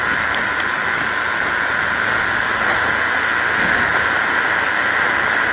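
Steady rushing noise of a motorcycle on the move, wind and engine blended into an even hiss with no change in pitch or level.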